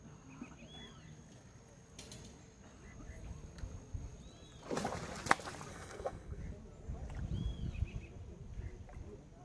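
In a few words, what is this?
outdoor ambience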